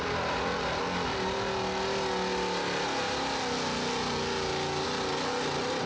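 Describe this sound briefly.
A 1978 Dodge W250 four-wheel-drive pickup's stock gasoline engine running hard at high revs under heavy load, dragging a weight-transfer sled down a blacktop pulling track.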